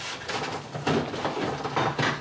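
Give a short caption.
Plastic grocery bags rustling and crinkling in irregular bursts as groceries are unpacked and handled.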